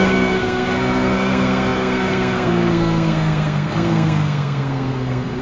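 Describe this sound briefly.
2021 Yamaha MT-09's 890 cc CP3 inline-three engine under riding load, heard from the rider's seat. Its pitch climbs and falls as the throttle is opened and rolled off.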